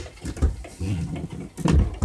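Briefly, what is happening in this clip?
Bosch single-serve pod brewer's pump humming steadily as hot water streams into a ceramic mug.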